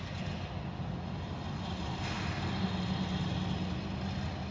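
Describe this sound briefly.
Rail-yard field recording.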